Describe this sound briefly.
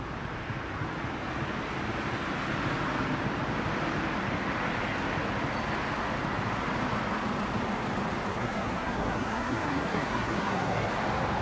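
Steady road traffic noise from passing cars, a continuous rush that swells and eases slowly.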